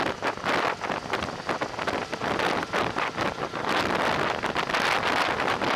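Wind buffeting the microphone of a camera on a moving motorcycle, in loud, uneven gusts that grow stronger for the last two seconds or so.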